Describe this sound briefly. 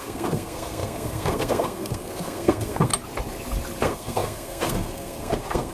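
Muffled, indistinct voices over the steady noise of wind and water around a small drifting boat, with scattered light clicks.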